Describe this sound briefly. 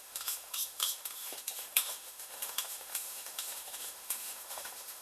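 A spoon scrapes and clicks repeatedly as yogurt is scooped out of a tub into a pot. Under it, onions and ginger-garlic paste sizzle steadily in hot oil.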